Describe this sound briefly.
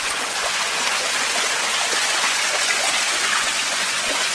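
Fountain jets splashing steadily into a shallow pool, a constant rush of falling water, with a few sharper splashes from a dog wading through the water.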